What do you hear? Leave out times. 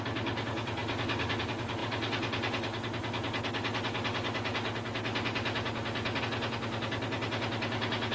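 A steady low mechanical hum, unchanging throughout.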